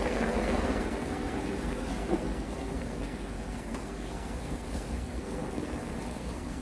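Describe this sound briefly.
A steady watery hiss, like splashing or rain, over a faint steady hum.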